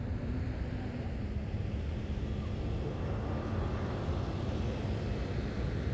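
Steady low rumble of outdoor background noise, with a faint hum that fades out in the first second or so.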